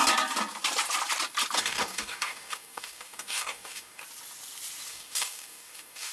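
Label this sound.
cooking pot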